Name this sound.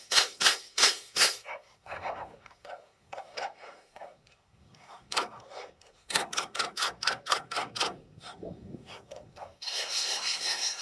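hand saw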